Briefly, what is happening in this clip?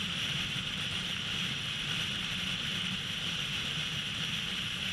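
Steady wind rush and tyre roar of a car cruising at highway speed, with an even hiss that neither rises nor falls.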